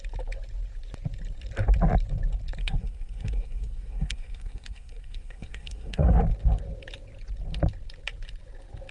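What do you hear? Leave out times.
Underwater sound picked up by a camera in the sea.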